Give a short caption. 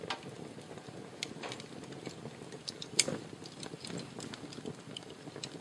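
Wood logs burning in a fireplace, crackling: irregular small pops and snaps over a soft low rush of flame.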